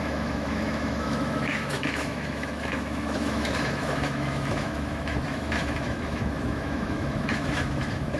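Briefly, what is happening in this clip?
Compact farm tractor engine running steadily, its pitch rising and falling as the front loader works.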